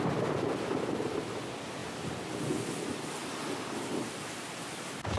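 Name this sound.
thunderstorm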